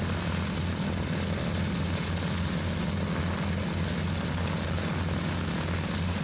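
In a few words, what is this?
aircraft engine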